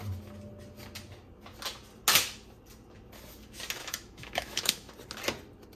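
Scattered clicks and knocks of items being handled on a kitchen counter, with one sharp click about two seconds in and a run of lighter taps near the end.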